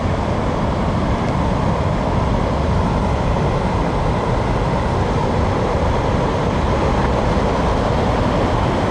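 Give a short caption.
Water rushing steadily over a low weir, a continuous even rush of falling water.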